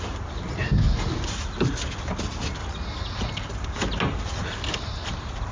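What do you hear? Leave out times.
Scattered clicks and knocks of pliers working a spring hose clamp on a radiator hose.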